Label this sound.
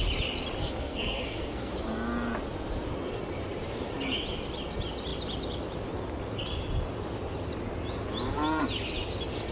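cow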